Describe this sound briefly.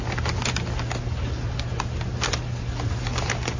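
Crumpled wrapping paper and tissue paper crinkling and rustling in short, irregular crackles as a cat noses and digs through it in a cardboard box, over a steady low hum.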